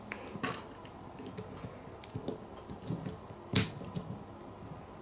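K'nex plastic rods and connectors clicking as they are pressed and snapped together by hand, with a scatter of light clicks and one loud sharp snap about three and a half seconds in.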